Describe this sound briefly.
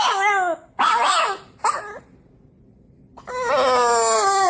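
French bulldog howling.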